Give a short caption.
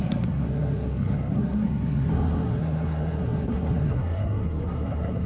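A sport motorcycle's engine running at high revs, its pitch rising slightly.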